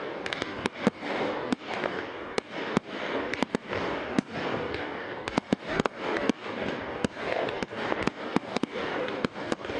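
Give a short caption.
Professional fireworks display firing without a break.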